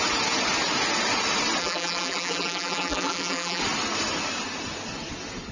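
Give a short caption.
Toroidal transformer winding machine running steadily, its toothed shuttle ring spinning through the core as copper wire is wound on.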